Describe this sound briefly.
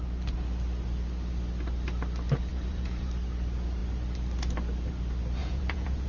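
Hard plastic leg parts of a Master Grade Gundam AGE-2 model kit clicking and tapping as they are handled and pressed together: about ten scattered sharp clicks at irregular intervals, over a steady low hum.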